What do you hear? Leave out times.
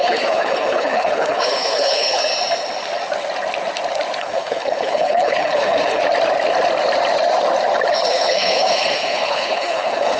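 Underwater recording on a scuba dive: steady water noise.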